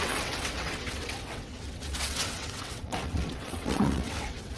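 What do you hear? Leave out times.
Plastic packaging rustling and crinkling as a folded garment is unwrapped and pulled out of its bag.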